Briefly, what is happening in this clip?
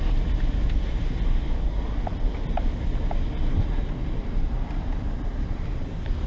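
Vehicle driving along a snowy woods trail, heard from inside the cabin: a steady low engine and tyre rumble.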